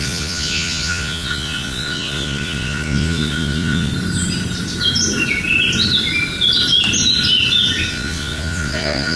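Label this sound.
songbird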